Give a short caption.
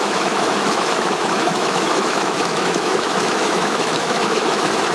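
Rocky stream rushing and splashing over boulders in small cascades: a steady, even rush of water.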